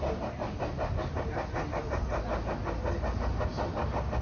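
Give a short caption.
Passenger train of heritage coaches running away along the line, a steady low rumble of wheels and rails.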